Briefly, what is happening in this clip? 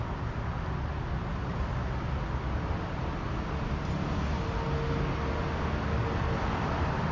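Steady low workshop rumble.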